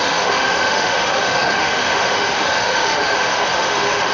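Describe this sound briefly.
Metal lathe running steadily with a constant whine, spinning a drilled, vented Porsche brake rotor.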